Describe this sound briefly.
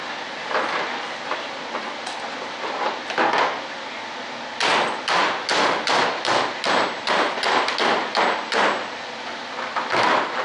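Small hammer tapping on a wooden building board: a few scattered knocks.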